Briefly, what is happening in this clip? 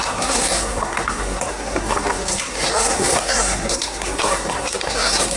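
Eating noodles with chopsticks: slurping and chewing, with many short wet mouth clicks and smacks.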